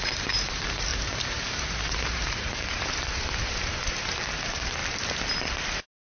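Steady rain falling on a wet road and its surroundings, an even hiss dotted with sharp ticks of single drops. The sound cuts off suddenly near the end.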